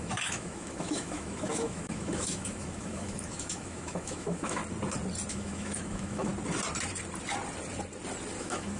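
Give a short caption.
A metal knife clinking and scraping against a nonstick frying pan as bread slices are turned over, over a steady sizzle of the bread frying in oil.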